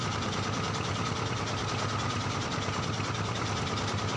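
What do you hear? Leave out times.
Fishing boat's engine running steadily at an even pitch, a constant low drone.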